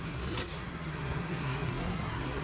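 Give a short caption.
Street traffic noise: a steady low rumble of vehicle engines.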